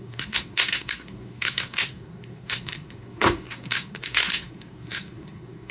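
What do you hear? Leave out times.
A plastic 3x3 speedcube turned one-handed, its layers clicking and clacking.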